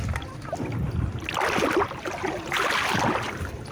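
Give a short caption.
Shallow river water sloshing and splashing as a bamboo-framed push net is shoved through it among floating water hyacinth.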